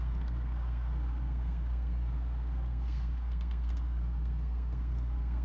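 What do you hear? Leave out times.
A steady low hum.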